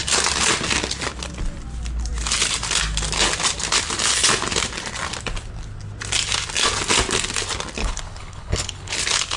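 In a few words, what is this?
card pack wrapper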